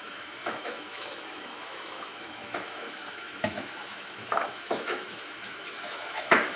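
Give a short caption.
Water running faintly as it is added to a cooking pot, with scattered light clicks and knocks.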